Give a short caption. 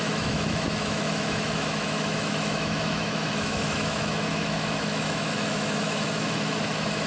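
Cummins 6.7-litre inline-six turbo diesel of a Dodge Ram 5500 bucket truck running steadily, a constant low drone, while the engine powers the hydraulic boom as it is lowered.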